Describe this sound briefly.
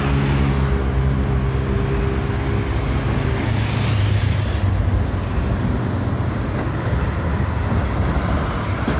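Steady city road traffic, cars passing on a busy street, with an Athens Line 1 electric commuter train approaching and running past below.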